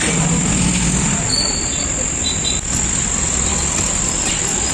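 Crickets trilling steadily in a high, unbroken chorus. A few dull knocks of a long digging bar breaking garden soil sound now and then.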